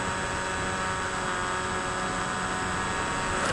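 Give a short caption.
Electric motor and propeller of a radio-controlled FPV plane whining as it flies, heard from the onboard camera.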